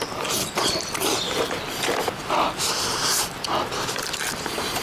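A person eating close to the microphone: chewing and slurping hot stewed tofu and rice, with scattered small sharp clicks in between.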